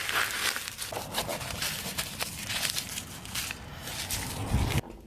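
Crinkling and rustling of a small plastic silica gel packet being handled, with a louder burst of noise near the end.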